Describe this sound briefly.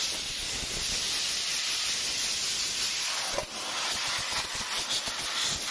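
Compressed-air blow gun hissing steadily as it blasts caked dirt out of a car radiator's fins.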